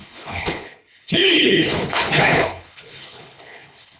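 A man's loud karate shout (kiai), starting suddenly about one and a half seconds in and falling in pitch, lasting just over a second.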